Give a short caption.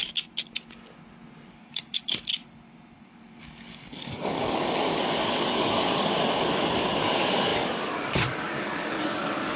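Two quick runs of sharp clicks.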